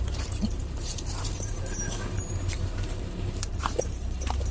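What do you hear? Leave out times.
Steady low rumble of wind and handling on the microphone, with a few scattered clicks and light rustles of footsteps in flip-flops on leaf-strewn concrete.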